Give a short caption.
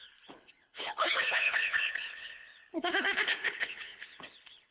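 A person laughing hard: rapid, high-pitched ha-ha-ha pulses in about six stretches that start and stop abruptly, with brief gaps between them.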